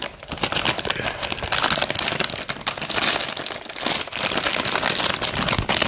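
Foil-backed plastic packets of squishy toys crinkling as they are moved and handled, a dense run of small crackles with no break.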